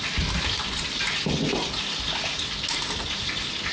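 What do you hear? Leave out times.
Metal tongs stirring through thick chilli sauce in a steel stockpot as crab pieces are lifted out, with several sharp clinks and knocks of the tongs against the pot over a steady hiss.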